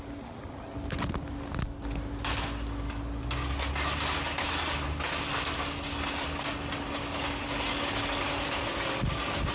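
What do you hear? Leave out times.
A steady mechanical hum over a low rumble.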